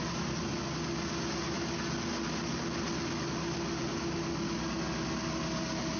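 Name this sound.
excavator engine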